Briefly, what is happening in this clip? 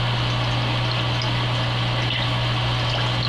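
Water trickling steadily through a home reef aquarium's circulation over a constant low hum, with a few faint ticks.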